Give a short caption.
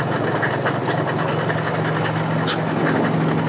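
Boat outboard motor idling with a steady, fast rattling pulse. The engine is smoking and making a lot of noise.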